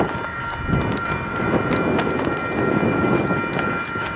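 Union Pacific diesel locomotive rumbling as it pulls a westbound double-stack train toward the listener, getting under way after waiting. Several steady high tones ring over the rumble, with scattered sharp clicks.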